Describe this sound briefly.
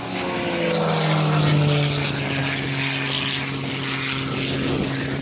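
Propeller-driven aerobatic plane's engine running during a smoke-trailing display.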